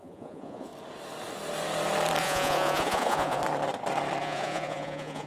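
Subaru Impreza rally car coming on at full throttle along a gravel road and growing louder, with gravel crackling under its tyres as it passes close about two and a half seconds in. The engine note drops slightly as the car passes and pulls away.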